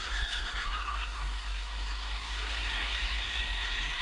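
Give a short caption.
Racing kart engine heard onboard, running hard at high revs with a heavy wind rumble on the microphone.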